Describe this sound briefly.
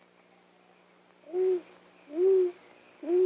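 An owl hooting.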